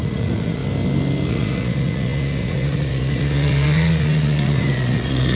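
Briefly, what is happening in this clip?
Several small kids' dirt bikes, among them a Yamaha TTR-50 with its 50cc four-stroke single, running as they ride around. The engines rev up and down, their pitch rising and falling with the throttle.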